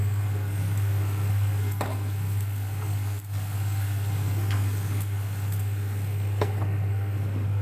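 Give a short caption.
Chopped onions sizzling as they fry in oil in a covered pot, over a steady low hum.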